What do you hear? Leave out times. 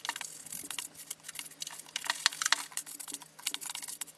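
Wooden float and steel trowel scraping and rubbing across wet deck mud (sand-and-cement mortar) as the shower pre-slope is packed and smoothed: a dense, gritty scratching broken by many small clicks.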